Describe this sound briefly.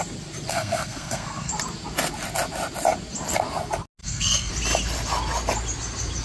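Knife chopping through green bananas onto a wooden cutting board: short, irregular knocks, a few much sharper than the rest. Birds call faintly in the background.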